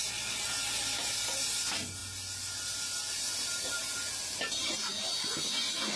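Steady workshop hiss with a low hum; the background changes abruptly about one and a half seconds in with a single knock. From about four and a half seconds in, a run of short hammer taps on a metal pan handle resting on a steel block.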